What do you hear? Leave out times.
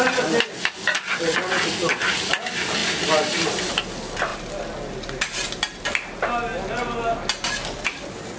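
Food frying on a hot griddle, with a metal spatula scraping and clattering on it in quick, irregular strokes.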